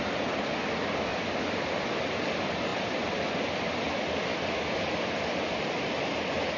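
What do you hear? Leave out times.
Mountain river rushing over boulders in white-water rapids.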